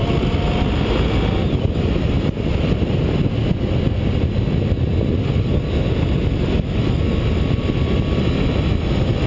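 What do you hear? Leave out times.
Honda ST1300 motorcycle's V4 engine running at highway cruising speed under a steady rush of wind, its faint whine sliding up and down in pitch as the throttle changes through the curves.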